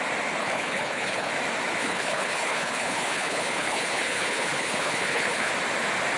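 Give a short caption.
River rapids.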